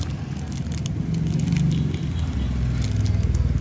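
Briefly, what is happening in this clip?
Clear plastic bags crinkling and chrome Zippo lighter cases clicking as they are picked up and sorted by hand, over a steady low rumble.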